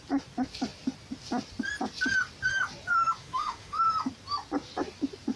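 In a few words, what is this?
puppy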